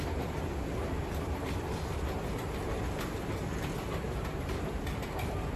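Subway train running: a steady, loud low rumble.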